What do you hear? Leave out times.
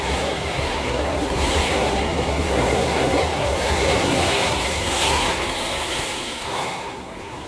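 Electric subway train running past a station platform.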